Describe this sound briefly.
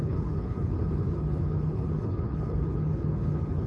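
Cabin noise inside an Airbus A220-300 on approach, its Pratt & Whitney PW1500G geared turbofans and the airflow giving a low, steady noise with a faint even whine above it.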